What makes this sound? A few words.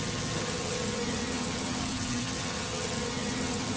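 electrical hum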